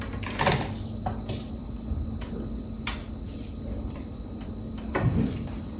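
A few faint clicks and light knocks as a milk frother is set on its base and its power cord is handled and plugged in. The two louder knocks come about half a second in and near the end.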